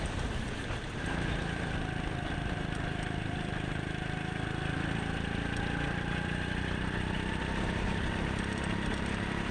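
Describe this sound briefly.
Go-kart engine running hard from on board the kart.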